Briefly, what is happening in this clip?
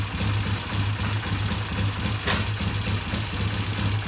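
1967 Triumph TR6's 650 cc parallel-twin engine running moments after being kick-started into life.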